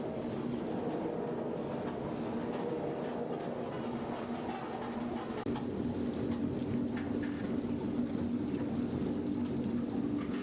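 Industrial vertical-type peeling machine running: a steady mechanical hum under a continuous dense rattle, with no pause.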